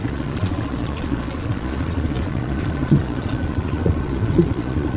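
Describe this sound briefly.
Chopped meat sizzling in a stainless skillet as a wooden spoon stirs it, over a steady low hum.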